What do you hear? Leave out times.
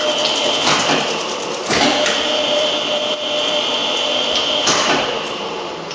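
Turret lathe running with a steady whine as it machines a model diesel engine crankcase, with occasional sharp metallic knocks as the turret is worked.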